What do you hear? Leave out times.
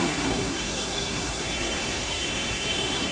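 Heavy diesel machinery, a Volvo excavator and an army recovery truck, running steadily under load over the rush of a mountain stream, with a steady high whine.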